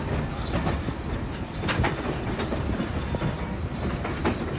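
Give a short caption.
Passenger train rolling along the track, heard from aboard: a steady low rumble with a few sharp clicks and knocks from the wheels and cars.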